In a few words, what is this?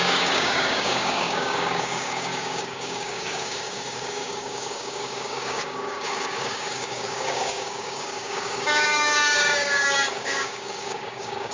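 spray gun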